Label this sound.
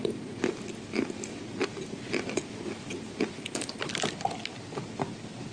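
chewing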